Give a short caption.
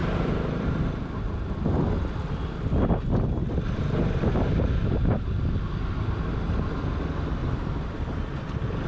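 Motorcycle running steadily on the move, with road and wind noise.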